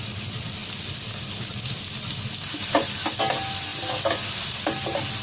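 Sliced onions sizzling steadily in hot oil in an enamel-coated kadai. From about two and a half seconds in, a slotted metal spatula scrapes and clinks against the pan several times as the onions are stirred.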